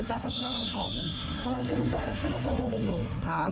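Men talking close up over a steady low rumble of road traffic. A high, thin steady tone sounds from about half a second in and fades out after about a second and a half.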